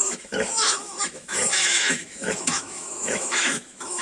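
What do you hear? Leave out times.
Yorkshire sow and her three-week-old piglets grunting and squealing while the piglets suckle, a dense run of short, irregular calls.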